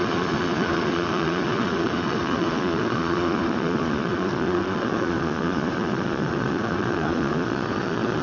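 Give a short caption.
Daejeon Metro Line 1 subway train running through a tunnel: a steady, loud rumble of wheels on rail.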